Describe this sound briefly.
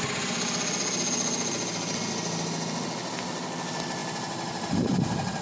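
Bell 206L scale RC helicopter winding down on the ground. The motor and rotor whine slowly falls in pitch and fades as the rotor spins down.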